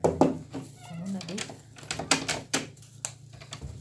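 Handling noise from a phone being moved about: irregular sharp clicks and knocks, the loudest two near the start. Underneath are a low steady hum and a faint voice.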